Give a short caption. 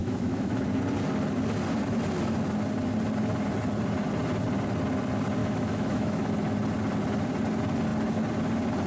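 Racing motorcycle engines of a drag bike meet running loud and steady.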